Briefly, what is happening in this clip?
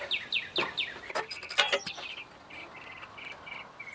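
Ratchet wrench clicking in a run of short strokes as a spark plug is unscrewed, with birds chirping in the background.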